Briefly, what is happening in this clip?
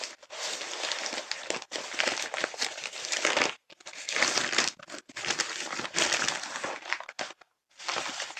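Crumpled newspaper packing being unwrapped and handled, crinkling and rustling in uneven bursts with short pauses.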